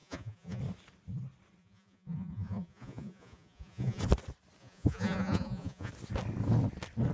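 A dog growling in short repeated bursts while biting and chewing at a cloth cover. The growls run almost without a break from about five seconds in. A single sharp knock comes a little after four seconds.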